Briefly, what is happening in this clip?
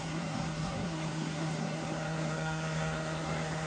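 Boat motor running steadily.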